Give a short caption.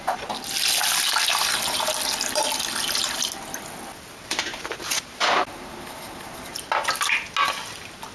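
Knife chopping celery on a wooden cutting board with quick sharp taps.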